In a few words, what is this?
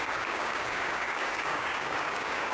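applause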